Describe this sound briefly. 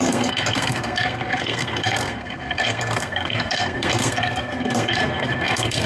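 Marbles rolling down a carved wooden serpentine marble-run slope: a continuous rolling sound with many rapid clicks as they knock against the wooden grooves and each other.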